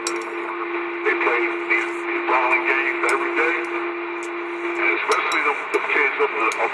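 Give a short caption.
Two-way radio voice traffic heard through a receiver's speaker: hard-to-make-out, warbling voices over static.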